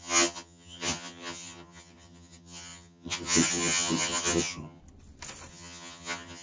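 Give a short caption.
A sheet of newspaper rustling and crinkling as it is handled around a knife blade, in two stretches.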